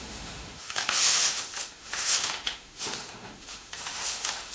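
Four or five short bursts of dry rustling, with quiet gaps between them.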